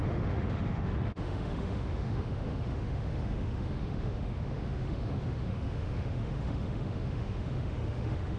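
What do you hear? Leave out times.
Wind buffeting the microphone over the steady rush of a Haynie 23 SuperCat bay boat running across open water.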